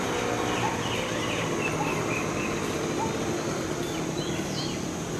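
Steady high insect drone, with small birds chirping in short twittering notes over it.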